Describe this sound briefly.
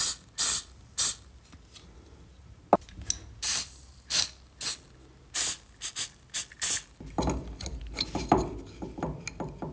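Aerosol spray can hissing in about ten short squirts onto a vacuum cleaner's aluminium fan impeller and electric motor.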